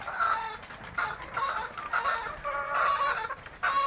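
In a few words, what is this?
chicken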